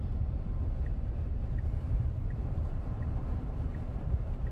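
Steady low rumble of road and tyre noise heard inside a Tesla's cabin while it drives, with no engine sound, and faint regular ticks about every three-quarters of a second.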